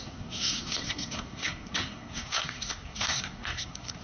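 Red paper cut-outs being handled and shuffled on a glass tabletop: a series of short, crisp paper rustles and crackles.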